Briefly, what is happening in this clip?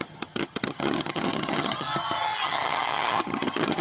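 Fireworks finale.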